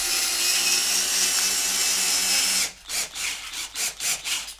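Cordless drill-driver running steadily as it drives a short wood screw with a washer through old plaster into the board base behind, pressing the loose plaster tight. The motor stops about three seconds in, and a run of short clicks follows.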